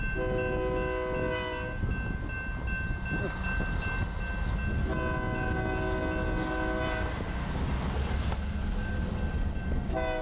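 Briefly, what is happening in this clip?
Freight locomotive's air horn blowing the grade-crossing signal: long, long, short, long. Under it a crossing-signal bell rings steadily and a low diesel rumble runs.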